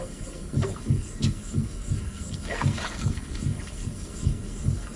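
Water slapping against the hull of a small fishing boat, an even low knocking about two to three times a second, with a few faint clicks.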